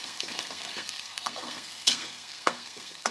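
Chopped onion sizzling as it fries in hot ghee while being stirred, with four sharp knocks against the pan in the second half.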